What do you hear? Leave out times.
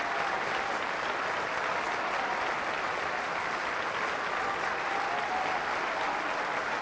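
Large opera-house audience applauding steadily, with a few shouts rising over the clapping now and then.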